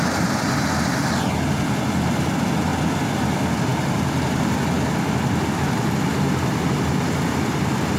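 Combine harvesters' diesel engines running as the machines drive past close by, a loud, steady heavy-engine drone. The higher hiss above it thins out about one and a half seconds in.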